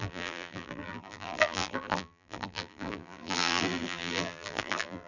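Plastic toy house being slid out of its cardboard box: cardboard and plastic rubbing and scraping, with irregular small knocks and a denser stretch of scraping about three and a half seconds in.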